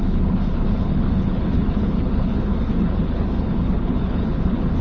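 Car engine idling, a steady low-pitched sound heard from inside the stopped car's cabin.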